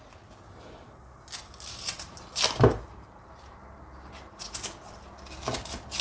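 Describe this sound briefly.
Kitchen knife cutting and scraping the bark-like peel off cassava roots: scattered sharp cuts and scrapes.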